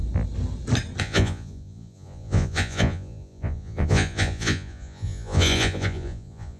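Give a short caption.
Knife slicing through a cucumber and knocking on the cutting board with each stroke: irregular clusters of sharp chops with short pauses between.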